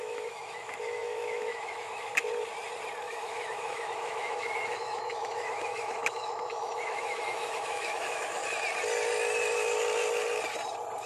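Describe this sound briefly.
Small electric motors of a radio-controlled Huina cement mixer truck whining as it drives, a steady hum that swells in spurts as the throttle is worked.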